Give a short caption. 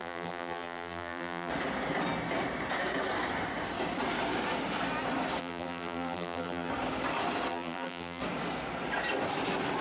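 Long-reach Sumitomo demolition excavators tearing into a concrete building: diesel engines running steadily, with repeated crunching and clattering of broken concrete and rebar and falling debris throughout.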